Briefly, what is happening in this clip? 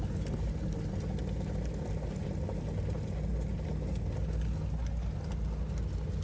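Engine and road noise of the mobile starting-gate car, heard from inside its cabin as it drives along the track: a steady low rumble.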